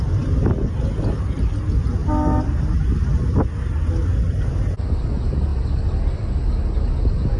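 Classic cars driving slowly past with a steady low rumble, and a short car horn toot about two seconds in.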